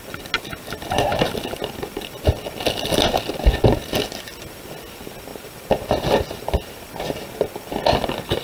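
Hands handling and opening a cardboard Pokémon card pre-release kit box: scattered light taps, scrapes and rustles of cardboard.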